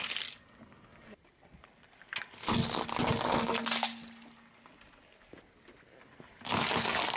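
A car tyre rolls over and crushes small objects, giving three separate bursts of crunching and cracking. The first comes as it flattens a plastic piece, the second, about two and a half seconds in, over scattered small beads, and the third, about six and a half seconds in, as it squashes a cucumber.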